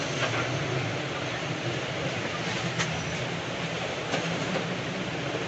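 Steady low hum and hiss of background machinery, with a faint click or two near the middle.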